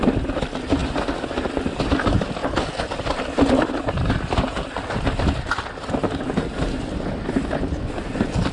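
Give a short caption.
Mountain bike ridden down a dirt trail: tyre noise and the bike rattling over rough ground, with wind buffeting the microphone.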